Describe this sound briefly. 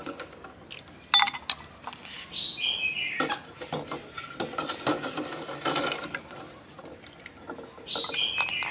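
Metal ladle scraping and clinking against a stainless steel pot while stirring and scooping quail eggs in water, in about five bouts of clatter with short pauses, some strokes ending in a short falling squeal of metal on metal.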